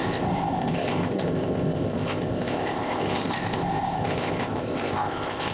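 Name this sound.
copier beep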